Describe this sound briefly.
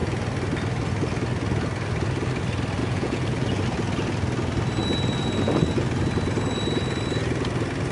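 Boat engine running steadily with an even low hum.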